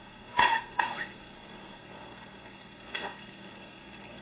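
Metal tongs clacking sharply against a sauté pan twice, about half a second apart near the start, then a softer scrape a couple of seconds later, as glazed onions are lifted out of the pan.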